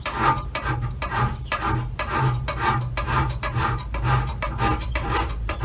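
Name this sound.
hand scraper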